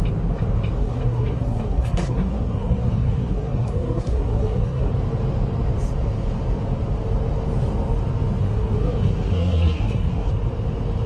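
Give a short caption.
Volvo B11R coach's 11-litre six-cylinder diesel and road noise heard from inside the cabin while it drives: a steady low rumble.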